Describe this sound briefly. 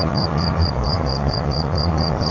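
Crickets chirping in a fast, even pulse, over the low, steady rumble of a distant jet airliner's engines as it comes in on approach.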